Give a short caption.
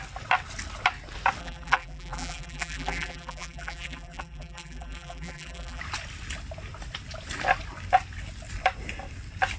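Water buffalo grazing.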